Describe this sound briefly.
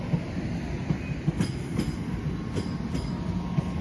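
NJ Transit electric push-pull train of bilevel coaches passing close by: a steady rumble of wheels on rail with a regular clickety-clack over the rail joints.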